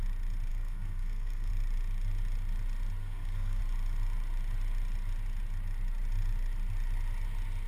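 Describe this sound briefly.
City bus engine idling while the bus stands still: a steady low hum, picked up through the camera's suction mount on the front of the bus.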